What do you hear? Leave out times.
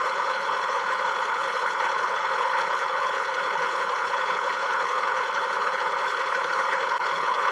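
A vehicle engine's steady drone, unchanging in pitch and level.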